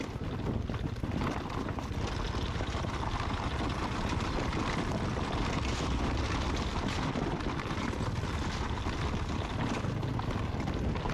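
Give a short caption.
Dirt bike engine running steadily at low revs while the bike rolls over a rocky trail, with the chassis rattling over stones, heard from a rider-mounted camera.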